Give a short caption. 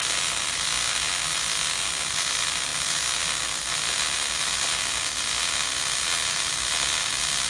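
MIG welding arc running in one unbroken bead, with a fast, even crackle and sizzle.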